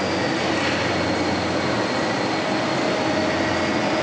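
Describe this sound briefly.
Kirow railway crane's engine and hydraulics running steadily while the boom slews, with a high whine that slowly rises and falls several times.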